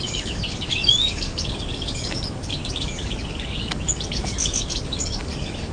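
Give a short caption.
A mixed group of small finches, European goldfinches among them, chirping and twittering continuously in many short, overlapping calls over a steady low background noise.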